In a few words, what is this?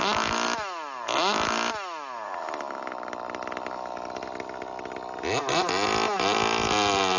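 chainsaw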